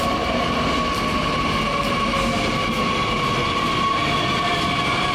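Bombardier Talent 2 electric multiple unit running into a station as it slows, with a steady high whine and a second whine slowly falling in pitch over a constant low rumble.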